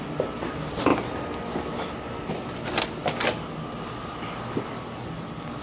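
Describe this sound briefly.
Steady outdoor background hum with scattered light clicks.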